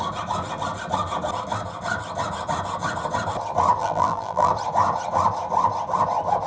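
Jeweler's saw cutting through sterling silver sheet: the fine steel blade rasps in rapid, even strokes, several a second.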